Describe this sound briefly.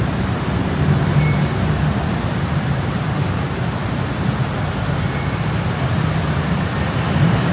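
Road vehicle noise: a steady low rumble with no distinct events.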